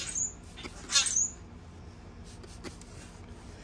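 Two quick spritzes from a hand trigger spray bottle of adhesive remover, about a second apart, the second louder, followed by a few faint ticks.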